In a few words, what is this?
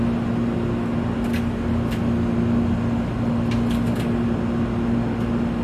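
hum and bird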